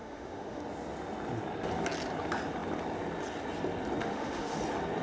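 Steady low rushing of a gas burner under a large aluminium pot of thick, bubbling tomato jam, growing a little louder. A steel ladle scrapes and clicks against the pot a few times as the jam is stirred.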